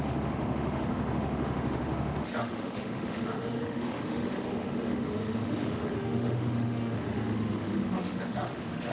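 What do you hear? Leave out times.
Inside a moving Iwasaki Bus: engine and road noise as a steady, loud drone.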